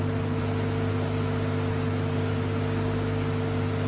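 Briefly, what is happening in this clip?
Steady low electrical hum with a few fainter higher tones above it, unchanging throughout.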